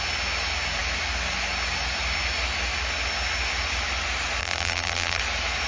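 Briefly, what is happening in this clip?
Corded electric drill running steadily at speed, spinning line off a fishing spinning reel: a continuous whirring hiss with a thin high whine over it.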